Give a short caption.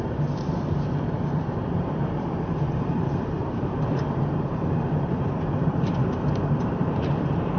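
A car driving along a paved mountain road.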